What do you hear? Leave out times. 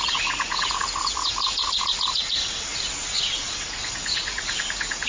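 Jungle ambience: a steady high insect drone under many short bird chirps.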